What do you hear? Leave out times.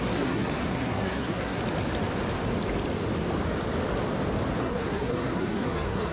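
Creek water rushing over rocks and small cascades, a steady wash.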